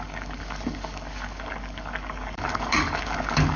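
Spoon stirring and mashing soft sweet potato in milk bubbling on high heat, the thickening stage of sweet potato kheer. Two sharper knocks of the spoon against the pan near the end.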